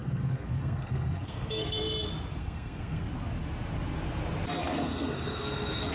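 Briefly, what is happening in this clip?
Busy road traffic with a steady low rumble of engines and vehicle horns honking.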